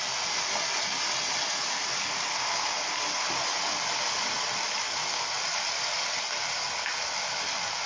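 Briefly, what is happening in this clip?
Hot oil sizzling steadily as batter-coated cauliflower florets deep-fry in a non-stick kadai, easing off slightly over time. A few sharp clicks from a wooden spatula against the pan as the pieces are stirred.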